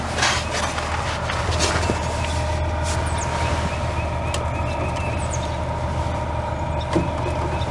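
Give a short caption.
Screws being backed out and the sheet-metal cover of an RV power pedestal opened: scattered sharp clicks and metallic knocks, over a steady low mechanical hum.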